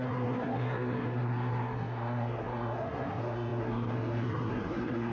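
Cessna 208B Grand Caravan EX's single Pratt & Whitney Canada PT6 turboprop at takeoff power as the plane lifts off and climbs away. It is a loud, steady propeller drone with a thin, steady high whine above it.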